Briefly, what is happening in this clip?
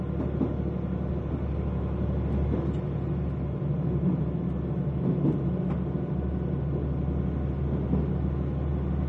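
KiHa 120 diesel railcar running at steady speed: a steady diesel engine drone with the rumble of wheels on the rails.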